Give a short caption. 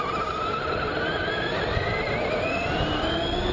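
Traxxas Summit RC truck's electric motor and gears whining as it drives on sand, over a steady rush of noise.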